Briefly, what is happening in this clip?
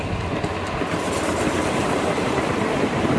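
A 7¼-inch gauge miniature steam train with its passenger cars running past close by, wheels and cars rattling quickly on the track, growing steadily louder as it nears.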